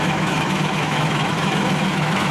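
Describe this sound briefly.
Truck engine running steadily under the load of a festival float.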